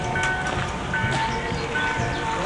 Maribor, Piramida - pentecoste sunday soundscape
below Piramida, a little chapel on the vineyard hills above Maribor, a really bad band is playing in the distant center of town, various churchbells come in, bikers and pedestrians climbing up the hill, wind.
(SD702, AT BP4025)
Maribor, Slovenia